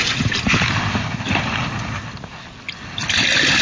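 Jacket fabric rustling against the camera and hands handling a cooler, then a short burst of water sloshing about three and a half seconds in as a sunfish goes into the water-filled cooler.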